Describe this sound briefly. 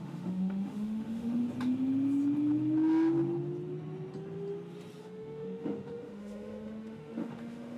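Kintetsu 8800 series electric train pulling away and accelerating.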